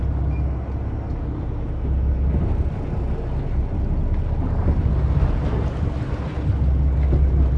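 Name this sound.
boat engine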